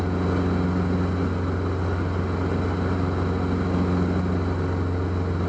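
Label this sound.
airplane engine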